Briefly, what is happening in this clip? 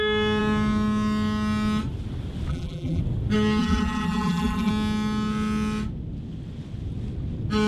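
Boat horn sounding three long blasts.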